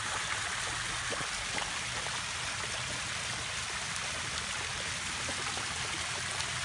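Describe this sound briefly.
Steady running and trickling water from a garden pond's waterfall.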